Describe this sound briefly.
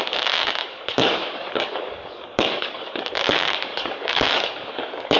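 Aerial fireworks firing shot after shot.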